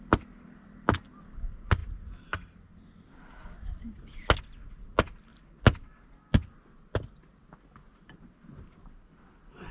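Sharp knocks of a hard tool striking stone as a stone wall is built, about nine strikes, roughly one every two-thirds of a second, with a short pause in the middle, stopping about six and a half seconds in.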